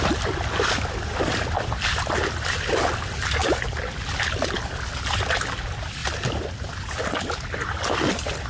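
Footsteps wading through shallow water over mud: an irregular run of splashes and squelches from several people walking, over a steady low rumble.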